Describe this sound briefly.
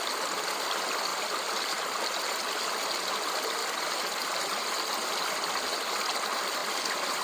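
Fast, shallow mountain stream rushing and splashing over rocks, a steady bright babble.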